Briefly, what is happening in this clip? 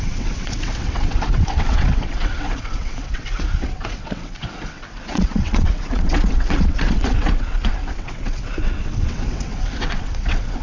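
Mountain bike riding fast down a dirt forest trail: wind buffeting the microphone over the rumble of the tyres, with many sharp clicks and rattles from the bike over bumps.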